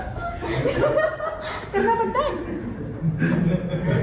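People chuckling and laughing, mixed with snatches of speech.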